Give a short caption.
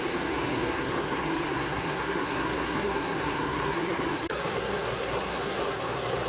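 Fire service engine-driven equipment running steadily.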